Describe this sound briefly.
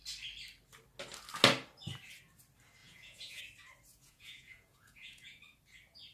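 A small bird chirping over and over in short chirps.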